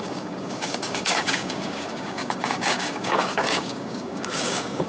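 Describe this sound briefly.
Sheets of a printed kit manual being turned and handled, papery rustles in several short bursts.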